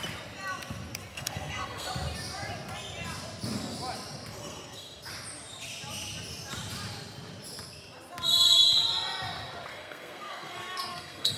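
A basketball bouncing on a hardwood gym floor during play, among scattered voices of players and onlookers, with a brief louder high-pitched sound about eight and a half seconds in.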